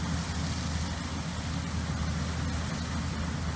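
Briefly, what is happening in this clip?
Massey Ferguson 40RS combine harvester at work cutting oilseed rape: a steady low engine hum under a broad, even noise of the header and threshing machinery, growing gradually louder as the machine approaches.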